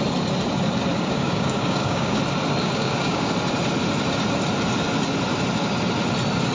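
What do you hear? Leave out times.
Steady engine and road noise of a truck driving at highway speed, heard from inside its cab. The noise is loud and even throughout, with no revving or gear changes.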